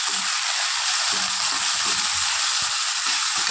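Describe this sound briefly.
Chopped tomatoes frying in hot oil with onion, ginger and garlic in a kadai: a steady sizzle, with a spatula stirring and scraping against the pan in frequent short strokes.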